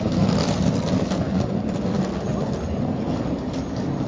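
City street noise made up mostly of a steady low rumble from motor traffic, which swells about half a second in as a vehicle passes close.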